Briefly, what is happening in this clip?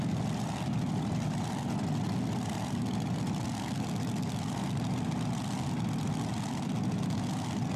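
Four NoHemi competition pulling tractor's engine running hard through a pull.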